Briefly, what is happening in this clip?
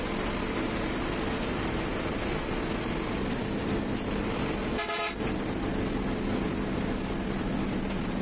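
Steady drone of a highway coach's engine and road noise, heard from inside the bus cabin while it runs at speed, with a low hum that swells in places.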